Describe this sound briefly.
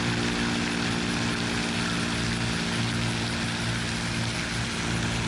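Steady low mechanical hum at one unchanging pitch, like a running engine or motor, over faint outdoor background noise.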